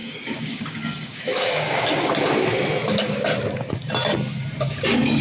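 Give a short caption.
A metal spatula clinking and scraping against a steel bowl as syrup-soaked jalebis are lifted out.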